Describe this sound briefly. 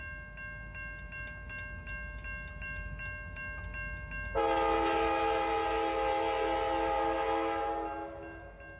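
Diesel passenger locomotive sounding its multi-note air horn for a grade crossing.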